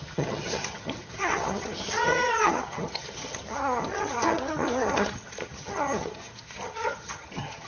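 One-week-old Siberian husky puppies whimpering while they nurse: a string of short rising-and-falling cries, some overlapping, with one longer, louder cry about two seconds in.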